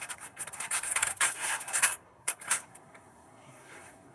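Metal sockets clinking and rattling against each other as they are sorted through by hand, looking for a 13 mm hex socket; the clatter stops about three seconds in.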